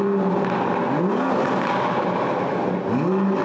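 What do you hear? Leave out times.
Aston Martin DB11 AMR's 5.2-litre twin-turbo V12 idling through its exhausts.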